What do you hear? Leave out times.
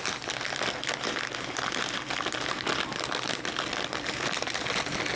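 A crinkly chip bag being handled and chips being eaten, heard close up as a dense run of crackles and rustles with crunching.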